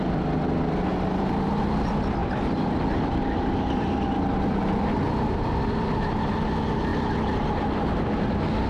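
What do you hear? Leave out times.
Go-kart at racing pace heard from onboard. The motor drops in pitch into the corners and climbs again on the straights, with a few short tyre squeals through the corners.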